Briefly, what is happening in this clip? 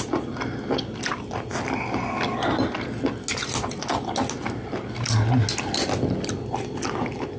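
Kitchen scissors snipping through pieces of stir-fried octopus on a plate while tongs hold them, making a string of soft, irregular clicks and snips.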